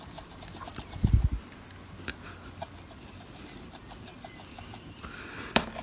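Handheld static grass applicator being shaken over model scenery, giving faint ticking, a low bump about a second in, and a quick run of sharp taps near the end.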